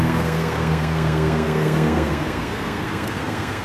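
City street traffic noise, with a low steady hum in the first half that fades about two and a half seconds in.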